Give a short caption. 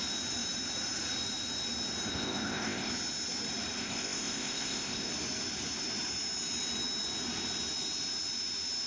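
Kawasaki T-4 jet trainers' twin turbofan engines idling together on the ramp: a loud, steady rush with several high, level whining tones.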